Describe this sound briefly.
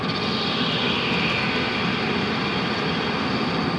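HMT Stallion 100 SU CNC lathe running an automatic cycle, the spindle turning a workpiece while the tool cuts.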